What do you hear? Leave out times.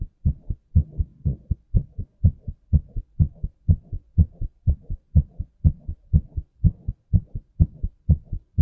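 A man's heartbeat, heard as a steady, regular train of low lub-dub thumps in close pairs.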